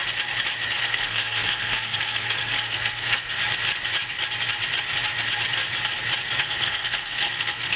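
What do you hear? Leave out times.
Metal lathe running under power while its tool cuts a steel gear blank.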